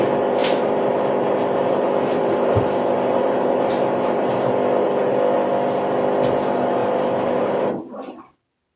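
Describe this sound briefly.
Electrolux top-loading washing machine's motor running steadily during a wash, a mechanical hum with a couple of sharp clicks.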